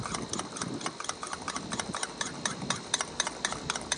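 A spoon stirring a dry mix of ground peppers and salt in a small bowl: quick, irregular ticking and scraping of the spoon against the bowl, several strokes a second.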